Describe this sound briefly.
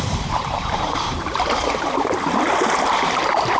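Canoe paddles pulling through the water, with water splashing and swishing along the aluminium hull in uneven strokes. Wind rumbles on the microphone for the first moment.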